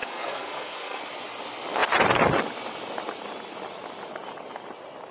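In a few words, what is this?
wind noise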